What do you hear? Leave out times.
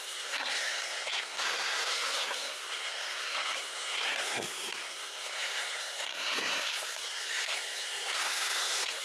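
Footsteps crunching and clattering irregularly over beach pebbles, with a small waterfall trickling down the rock face.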